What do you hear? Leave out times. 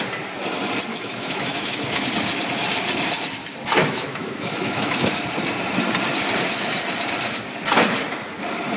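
Automatic chain-link fence machine weaving wire mesh: a continuous metallic clatter of the weaving mechanism.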